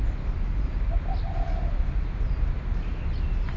慈濟醫院花蓮院區, Taiwan - birds sound
Aircraft flying through, Environmental sounds, birds sound
Binaural recordings
Zoom H4n+ Soundman OKM II
24 February 2014, 10:34